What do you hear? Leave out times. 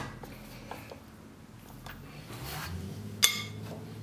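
Socket ratchet being worked on the primary clutch bolt of an ATV.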